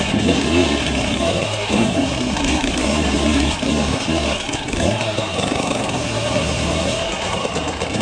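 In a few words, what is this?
dirt bike engine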